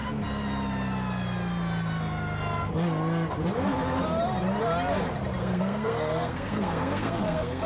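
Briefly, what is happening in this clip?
Toyota 86 drift car fitted with a Nissan R35 GT-R twin-turbo V6, drifting with its tyres squealing.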